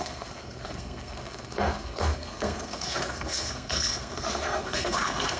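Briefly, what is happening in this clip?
A spoon stirring and scraping through tomatoes cooking down in a metal karahi, over a light sizzle, with a few sharp knocks of the spoon against the pan.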